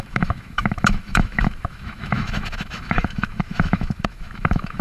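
A mountain bike clattering over a rocky trail: irregular sharp knocks and rattles as the tyres and frame hit loose stones, over a low rumble.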